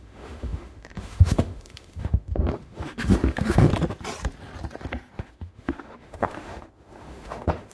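Cardboard shipping box being opened and handled: flaps scraping and crackling, with irregular knocks and rustles, the busiest and loudest stretch about three seconds in.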